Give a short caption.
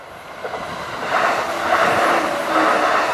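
Kintetsu Osaka Line train approaching and passing over a level crossing.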